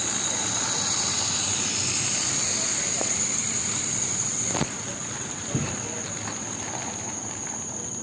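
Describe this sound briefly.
Model train wagons rolling along the layout track, a steady running noise that swells as the tank wagons pass close by.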